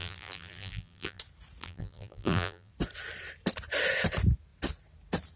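A hand tool digging and scraping into soil around the roots of a serut tree being dug up, heard as an irregular run of short crunches and scrapes, with one longer scrape a little past the middle.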